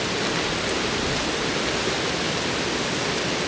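Steady, even outdoor background noise: a constant rushing hiss with no distinct events in it.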